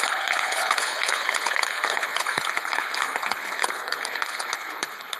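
A small group of people applauding by hand clapping, the claps thinning out and fading toward the end.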